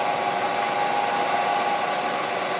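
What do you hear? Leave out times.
Bridgeport Series I vertical mill head running steadily in high gear with the power quill feed engaged: an even machine hum with a held whine.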